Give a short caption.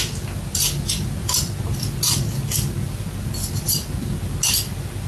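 A metal utensil scraping and tapping against a mixer's wire beaters to knock cookie dough off them: a string of faint, irregular metallic clicks and scrapes, about a dozen.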